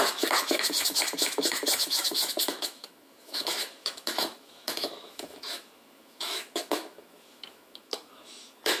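Metal spoon stirring and scraping inside a stainless-steel cup of root beer float: a dense run of quick scrapes and clinks for about three seconds, then scattered single clinks.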